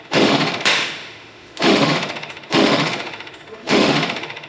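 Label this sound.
pistol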